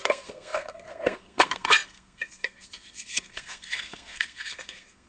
Sound effects > Objects / House appliances
OBJCont Small-Tin1
Handling, opening and closing a small tin box in my hands in a small office environment.